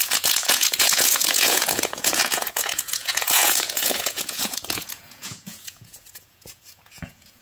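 Foil booster-pack wrapper crinkling and tearing as it is ripped open along its crimped top. The crackle is dense for about five seconds, then thins out to a few faint rustles.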